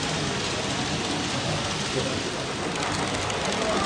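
A model electric train running along the layout's track, a steady light rattling whir, with faint voices of people in the background.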